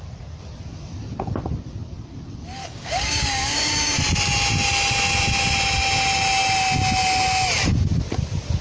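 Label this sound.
cordless drill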